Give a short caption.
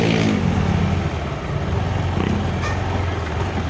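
A Yamaha Aerox 155 scooter's single-cylinder engine, heard from the ride.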